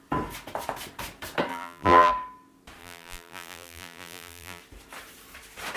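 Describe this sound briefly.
Cordless drill driving screws through steel bench-leg plates into a wooden seat.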